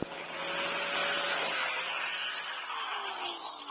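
Small electric angle grinder with a sanding disc sanding a wooden knife-handle scale: a steady hiss of abrasive on wood over the motor's whine. Near the end the motor's pitch falls as it winds down.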